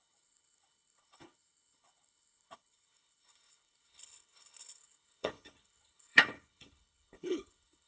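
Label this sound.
wood strikes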